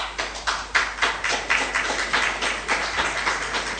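Audience clapping in dense, irregular claps that start suddenly and slowly fade away.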